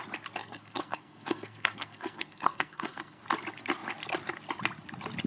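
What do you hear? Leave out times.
Great Dane puppy lapping water from a koi pond.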